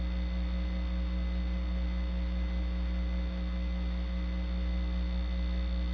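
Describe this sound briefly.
Steady electrical mains hum with a faint hiss behind it.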